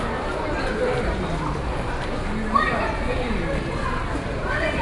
Laoximen Station, Shanghai - in the station
Walking through the station, Conversion to another subway line, On the platform waiting for the train, Binaural recording, Zoom H6+ Soundman OKM II